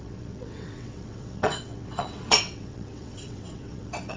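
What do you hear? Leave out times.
Kitchen dishes and glassware clinking and knocking as they are handled at a cabinet: a few separate clinks.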